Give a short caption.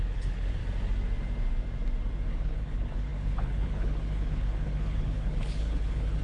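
Jeep Wrangler JL engine running steadily at low trail speed with a deep rumble, its tires rolling over a dirt and gravel trail. A faint high whine wavers slowly in pitch above the engine.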